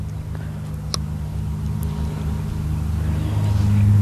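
Low engine hum of a motor vehicle, steady in pitch and growing louder toward the end, with a single sharp click about a second in.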